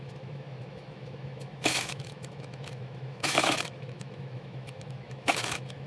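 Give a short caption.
Clear plastic bag crinkling in short, sharp bursts as decorative cake balls are taken out of it.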